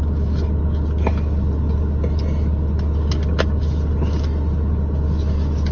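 Steady low rumble of a running car heard from inside its cabin, with a few faint clicks.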